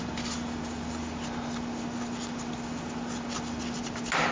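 Cloth shop rag rubbing and rustling against a Harley-Davidson front brake master cylinder housing as it is wiped clean, with faint scattered scrapes and ticks over a steady low hum. One sharp, louder knock comes about four seconds in.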